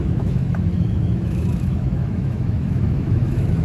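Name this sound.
durian tapping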